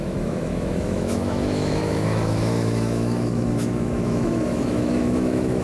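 Vehicle engine running steadily under way, heard from on board, its pitch rising slightly about two seconds in as it picks up.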